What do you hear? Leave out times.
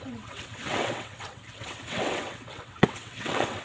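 Shallow, muddy pond water being scooped and thrown out with a pan.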